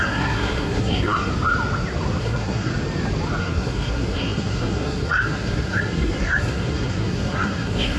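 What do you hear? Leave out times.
Scattered short bird chirps and tweets over a steady low background hum.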